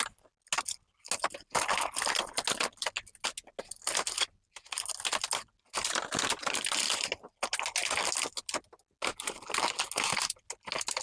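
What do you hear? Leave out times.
An action figure being worked out of its clear plastic packaging tray by hand: plastic crinkling and clicking in short bursts, with brief pauses between.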